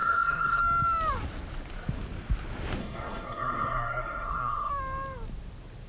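Coyote howl call sounding in long, drawn-out howls: each swoops up, holds one pitch for about two seconds, then drops off. One howl ends about one and a half seconds in, a second follows, and a third begins near the end; this is the howl used to call in coyotes.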